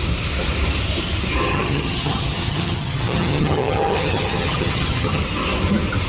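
Victorian Railways A2-class steam locomotive hissing steam with a low rumble as it moves slowly along the track.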